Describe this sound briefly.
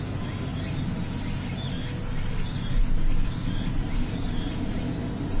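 A steady, high-pitched insect chorus droning in woodland, over a low rumble.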